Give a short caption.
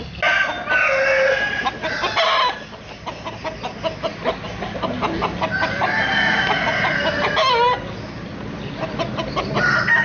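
Gà chuối roosters, a Vietnamese crossbred chicken, crowing over and over.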